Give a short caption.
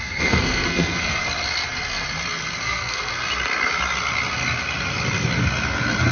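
Tri-ang OO gauge Bulleid 'Spam Can' Pacific model locomotive running around the layout: its electric motor gives a steady high whine over the rumble of wheels on the track. The replacement motor is a little noisy but running well.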